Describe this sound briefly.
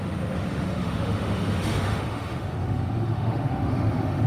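Düwag GT-W D8 articulated tram running on its rails with a steady low rumble.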